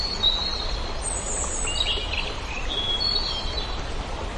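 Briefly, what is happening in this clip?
Several songbirds chirping and whistling in short trills and phrases over a steady outdoor hiss.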